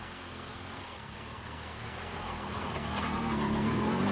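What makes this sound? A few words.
ATV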